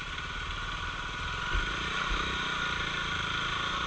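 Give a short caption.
KTM Duke 390's single-cylinder engine running steadily as the motorcycle is ridden slowly over a rough dirt track.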